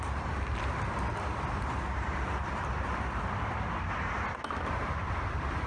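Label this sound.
ambient noise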